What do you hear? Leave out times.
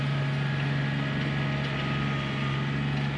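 Compact diesel tractor engine running steadily as it pulls a box blade to grade gravel.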